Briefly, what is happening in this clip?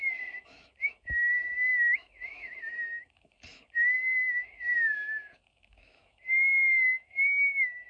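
A person whistling through pursed lips, a wandering tune in short phrases with brief pauses between them, the pitch wobbling up and down.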